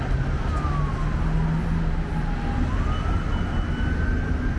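Emergency vehicle siren in a slow wail, its pitch rising and falling about once every three seconds, over the low rumble of city street traffic.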